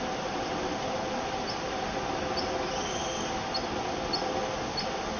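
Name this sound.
titi monkey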